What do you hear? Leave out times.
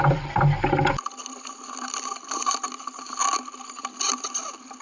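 Wind buffeting the microphone and water rushing along the hull of a sailboat under way, with a few knocks.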